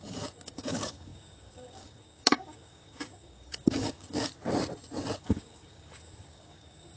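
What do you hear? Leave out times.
Round file scraping across the cutter teeth of a chainsaw chain in short, irregular strokes as the chain is hand-sharpened, with sharp metallic clicks between strokes.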